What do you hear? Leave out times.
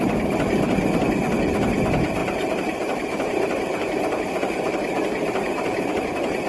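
1870 log-cutting frame saw (scie de long) running with a steady, rhythmic mechanical clatter.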